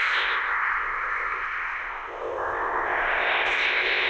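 Road traffic passing close by: one car's engine and tyre noise fades away, then another vehicle approaches and is loudest near the end.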